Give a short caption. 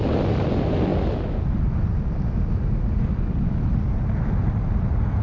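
Wind buffeting a paraglider pilot's camera microphone in flight.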